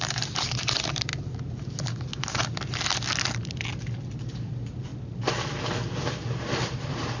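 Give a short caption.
A trading card box is cut open with a box cutter and card packs are torn open by hand. Several rough bursts of tearing, scraping and wrapper crinkling come with short pauses between them, over a low steady hum.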